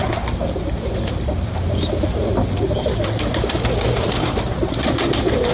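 Barless Hana Pouter pigeons cooing in low, murmuring coos, with scattered sharp clicks that cluster about five seconds in.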